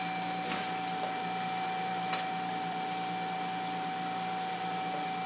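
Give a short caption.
Laboratory vacuum pumps running.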